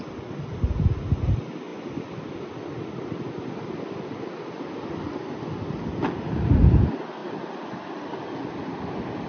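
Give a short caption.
Steady wash of ocean surf with wind buffeting the microphone in gusts.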